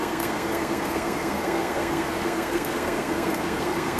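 Steady cab noise inside a new Ford truck on the move: engine and road noise with the heater blower fan running, carrying a steady low hum. A few faint light clicks sound over it.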